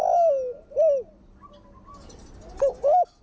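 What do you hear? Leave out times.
Male spotted dove cooing, a male's call to attract a female: about four phrases of low rolling coos. Small birds chirp faintly in the background.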